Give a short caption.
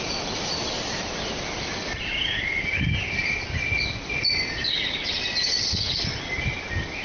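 Songbirds chirping and trilling over a steady outdoor background hiss.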